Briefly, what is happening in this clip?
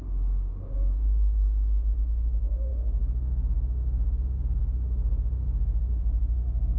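Semi-truck's diesel engine running, heard from inside the cab as the truck moves slowly, with the cab rattling.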